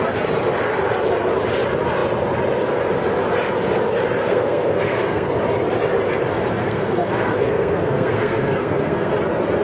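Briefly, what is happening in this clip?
Jet noise from the Frecce Tricolori formation of Aermacchi MB-339 single-engine jet trainers flying over, a loud steady rushing sound whose pitch slowly sweeps as the aircraft pass.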